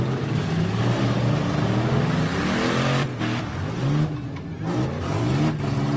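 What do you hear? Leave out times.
Several demolition-derby pickup truck engines revving hard, pitch climbing and falling again and again as the drivers push and ram each other.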